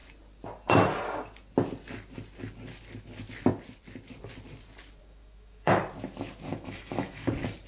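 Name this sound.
plastic film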